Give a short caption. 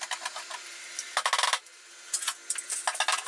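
Metal bar clamps clicking, rattling and scraping as they are slid and tightened across a glued plywood carcass.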